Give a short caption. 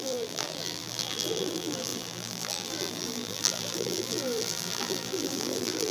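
Pigeons cooing: many repeated rising-and-falling coos, one after another.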